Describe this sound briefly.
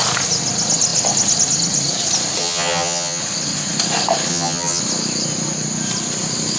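Outdoor rural ambience: a steady high-pitched insect drone with scattered bird chirps and a few light clicks.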